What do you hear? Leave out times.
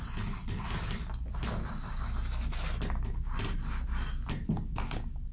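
Small paint roller spreading contact cement over drywall: a continuous sticky rolling and scraping with many small clicks and knocks as the roller is worked back and forth.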